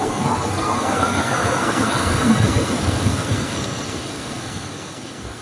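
Sea waves breaking on a pebble beach. The surf swells to its loudest about halfway through, then slowly dies away.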